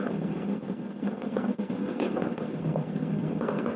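Scattered faint clicks and scrapes of a wire and a screwdriver being worked at the screw terminal of a plastic two-way switch, as the wire is fitted and the terminal screw is tightened. A few sharper clicks come about two seconds in and again near the end.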